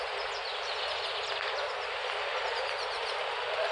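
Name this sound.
outdoor ambience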